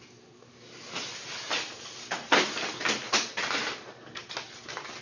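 An irregular run of short rustling and knocking noises, starting about half a second in and loudest midway, over a faint steady hum.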